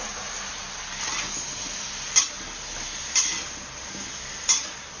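Metal spatula knocking against a metal wok three times while stir-frying vegetables and shrimp, over a steady hiss of frying.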